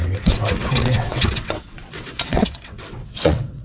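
Small 3/8-inch ratchet working an alternator mounting bolt in short uneven spurts, with mechanical clicking and a few sharper knocks as the bolt is snugged down.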